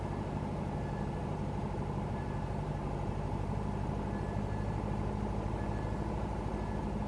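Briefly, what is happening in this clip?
Maule light aircraft's piston engine and propeller running steadily in the cabin.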